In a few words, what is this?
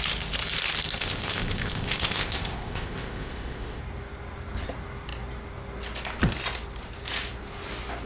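card pack wrapper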